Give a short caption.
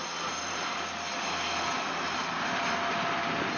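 Diesel multiple-unit trains on the platform line.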